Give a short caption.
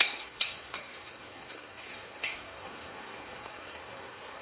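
A metal perforated ladle scraping and tapping against a steel pot as cooked basmati rice is spread in a layer. The scraping comes in a few short clusters over a steady hiss.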